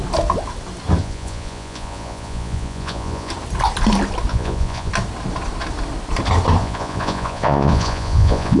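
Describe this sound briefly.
Irregular knocks, clunks and thumps of fishing gear being handled on a boat's deck, a few sharp ones standing out, over a low rumble with water sounds.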